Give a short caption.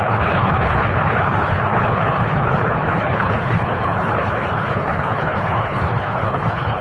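Airbus A320 jet engines on the landing rollout, just after touchdown.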